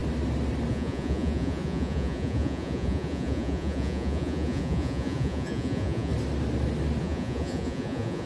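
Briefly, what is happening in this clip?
Steady low mechanical hum.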